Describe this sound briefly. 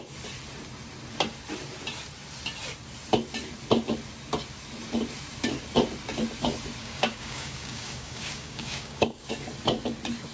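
Metal ladle scraping and knocking irregularly against a carbon-steel wok while stir-frying a big batch of shredded vegetables, over the steady sizzle of frying.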